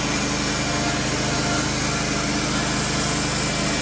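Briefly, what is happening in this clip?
Portable band sawmill running steadily, its gas engine and blade cutting through an English walnut log.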